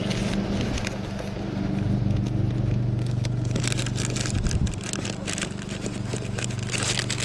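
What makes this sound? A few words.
plastic bag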